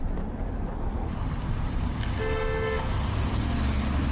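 A car horn sounds once about halfway through, a steady honk of a little under a second, over the low, continuous rumble of road traffic.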